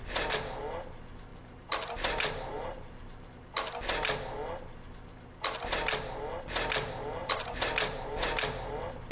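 Sharp mechanical clicks in small clusters over a low hum, spaced about two seconds apart at first and coming faster, about two a second, in the second half. Shortly before the end a louder rumble with a sustained tone comes in.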